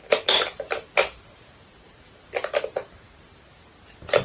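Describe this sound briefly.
A spanner and small metal parts clinking and clattering as they are handled, in scattered groups of short knocks.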